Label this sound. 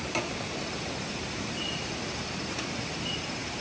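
outdoor ambience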